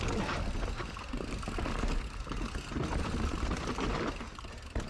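Mountain bike riding over a rough trail: a steady low rumble with frequent short knocks and rattles.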